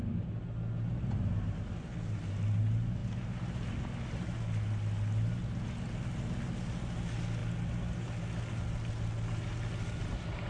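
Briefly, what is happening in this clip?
Ford F-150 pickup engine running with a steady low hum as the truck crawls along a muddy track.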